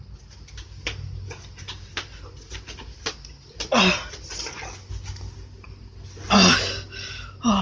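Three short, loud cries, each falling in pitch, about four, six and a half and seven and a half seconds in, over scattered light clicks and knocks.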